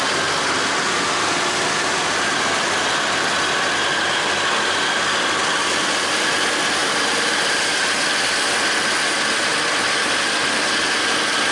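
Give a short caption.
John Deere 270 disc mower running in standing grass hay behind a John Deere 5320 diesel tractor under load: a steady mechanical whine and clatter from the spinning discs and their gears over the engine.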